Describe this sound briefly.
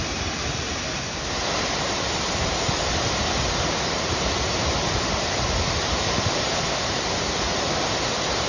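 Waterfall plunging into its pool.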